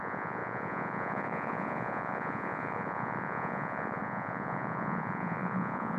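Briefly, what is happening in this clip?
Steady road-traffic noise.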